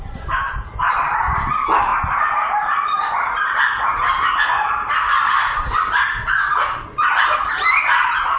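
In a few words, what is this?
puppy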